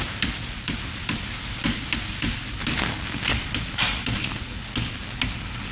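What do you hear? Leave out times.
Chalk tapping and clicking on a blackboard during writing.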